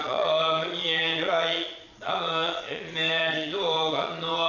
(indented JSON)
{
  "title": "Kamakura Kencho-Ji Ryuo-den",
  "date": "2011-11-18 15:00:00",
  "description": "Chanting and bells, Zen Buddhism class, Ryuo-den hall, Kencho-Ji temple, in Kamakura town. Recorder LS-10",
  "latitude": "35.33",
  "longitude": "139.56",
  "altitude": "48",
  "timezone": "Asia/Tokyo"
}